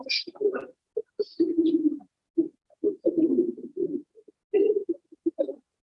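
Children giggling and laughing in short, choppy bursts, heard through video-call audio that cuts to silence between sounds.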